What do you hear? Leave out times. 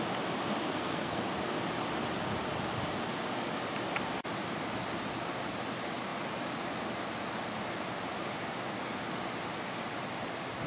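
Small ocean waves, about 2 to 4 feet, breaking on a sandy beach: a steady, even wash of surf noise.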